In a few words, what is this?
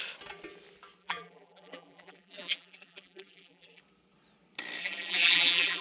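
power drill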